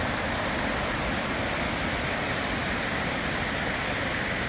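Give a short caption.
Loud, steady rush of storm floodwater.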